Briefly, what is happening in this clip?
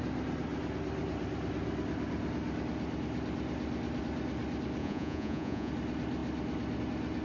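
Ship's diesel engine running steadily in the engine room, a loud constant drone.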